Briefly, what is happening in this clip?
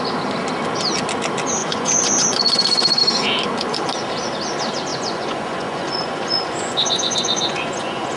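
Songbirds chirping and trilling over a steady outdoor hiss.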